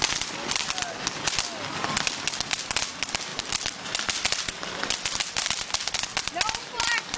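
Ground fountain firework spraying sparks and crackling, with a fast, irregular run of sharp pops that goes on without a break.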